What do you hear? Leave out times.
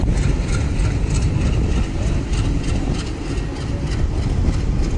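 Indian Railways ICF passenger coaches rolling past on broad-gauge track, with a steady low rumble and wheels clattering over the rail joints.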